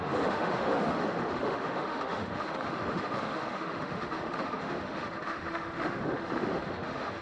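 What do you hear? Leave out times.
Wind rushing over the microphone of a camera carried on a moving e-bike, a loud steady rush of noise.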